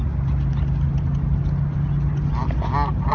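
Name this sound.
waterfowl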